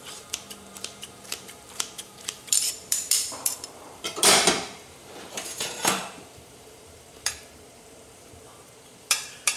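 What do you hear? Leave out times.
Metal spatulas clattering, tapping and scraping on a teppan griddle while fried rice is chopped and tossed, in quick irregular clicks.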